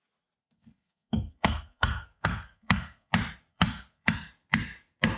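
A mallet tapping a wooden tenon down into a square mortise: about ten even, sharp knocks at roughly two a second, starting about a second in, as the joint is driven home.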